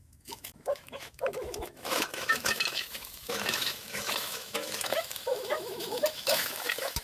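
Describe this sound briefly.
A kitchen knife chopping squash and corn on a wooden cutting board.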